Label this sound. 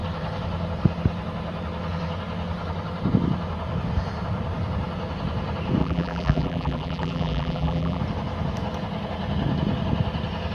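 diesel locomotive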